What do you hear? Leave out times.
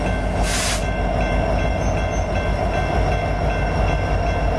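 Diesel freight locomotives running past at the rear of a train, with a heavy engine rumble and a steady high whine over it, and a few sharp knocks.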